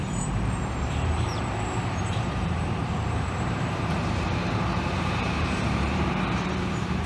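Box truck's engine idling: a steady low rumble.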